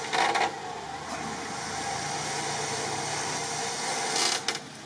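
Toyota Land Cruiser 70-series off-roader's engine running low and steady, with two brief bursts of rushing noise, about half a second in and again near the end.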